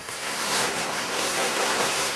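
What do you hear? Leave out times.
Nylon wing bag of a flexwing microlight wing rustling as it is pulled off the wing and gathered up by hand.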